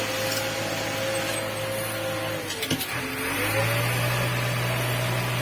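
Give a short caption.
JCB 3DX backhoe loader's diesel engine running, heard from inside the cab while driving.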